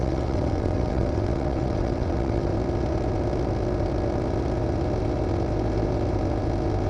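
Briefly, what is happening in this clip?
Small 50 W CO2 laser cutter running a job, engraving and cutting out a logo in 6 mm MDF: a steady mechanical hum from the machine and its fume extractor.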